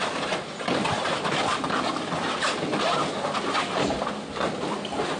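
Taekwondo sparring: irregular thumps and scuffs of feet moving on foam mats and strikes landing on padded sparring gear.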